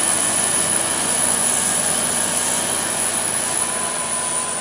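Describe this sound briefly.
John Deere 9630 tractor's diesel engine pulling two towed scrapers as they load dirt: a steady engine drone with a thin high whine over it, gradually getting quieter as the rig moves on.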